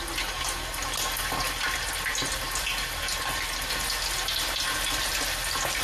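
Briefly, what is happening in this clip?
Bacon-wrapped stuffed biscuit deep-frying in hot oil: a steady sizzling hiss full of small crackles and pops, growing louder as the frying gets going.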